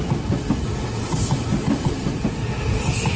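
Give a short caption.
Odakyu electric commuter train passing close by.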